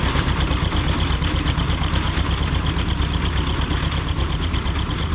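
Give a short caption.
Bolinder-Munktell BM-Victor tractor engine running steadily while pulling a working reaper-binder through barley, with the binder's mechanism clattering. The sound swells as the outfit passes close.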